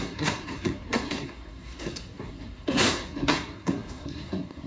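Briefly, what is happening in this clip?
A hand chisel or putty knife scraping and chipping old glazing putty out of a wooden window sash, in irregular short strokes.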